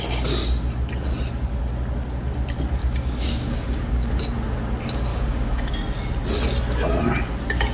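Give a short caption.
Metal chopsticks clinking and scraping against a metal bowl as black-bean noodles are mixed, in scattered light clicks over a steady low hum.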